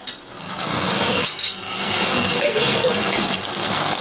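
Yellow-pea curry simmering in a pan on a gas stove: a steady bubbling hiss, with a light metallic clink about one and a half seconds in that rings briefly.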